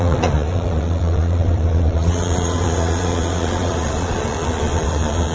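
Electrolux 15 kg top-loading washing machine running mid-cycle with water in the tub: a steady low motor hum, with one short click about half a second in.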